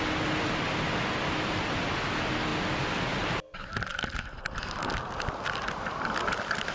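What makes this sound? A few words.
waterfall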